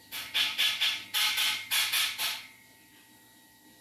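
Close handling noise: about nine quick scratchy rubbing strokes in two runs, about four a second, stopping a little before three seconds in.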